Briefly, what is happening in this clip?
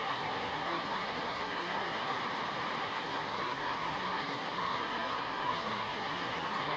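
Shoshone Falls, a large waterfall on the Snake River, pouring over its rock rim into the plunge pool: a steady, unbroken rush of falling water.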